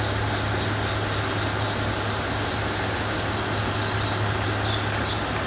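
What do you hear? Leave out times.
Steady ambient noise of a railway station platform at night: a constant low hum under a wash of noise, with a few faint high ticks and chirps.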